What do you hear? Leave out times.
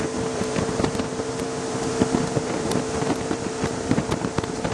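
Small boat's outboard motor running steadily underway, with wind on the microphone.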